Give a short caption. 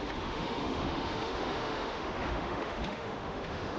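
Small sea waves breaking and washing up over a rocky shore.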